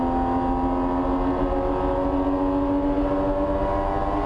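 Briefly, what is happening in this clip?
Spec Boxster race car's flat-six engine at full throttle, heard from inside the cabin, its pitch climbing steadily as the car gathers speed.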